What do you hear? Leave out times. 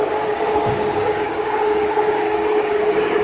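4 ft core veneer peeling lathe running with a low rumble.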